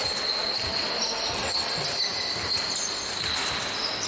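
Basketball being dribbled on a hard court, irregular low thuds of the ball and players' feet over the steady echoing noise of a sports hall.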